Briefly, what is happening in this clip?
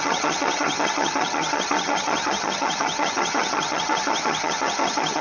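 Mahindra Bolero Pickup's four-cylinder diesel engine being cranked on the starter motor.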